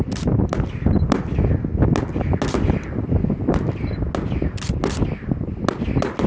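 Fireworks display: a rapid, dense string of sharp bangs and crackles from bursting shells over a continuous low rumble of booms.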